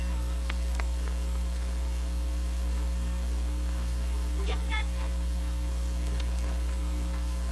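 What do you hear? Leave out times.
Loud, steady electrical mains hum with a ladder of buzzing overtones.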